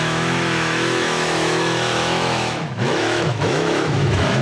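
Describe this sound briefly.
Rock bouncer buggy's engine revving hard over and over as it claws up a steep dirt hill, its pitch swinging up and down with the throttle.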